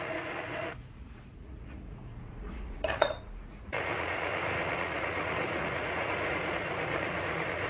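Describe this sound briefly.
Light clicks of metal parts being handled.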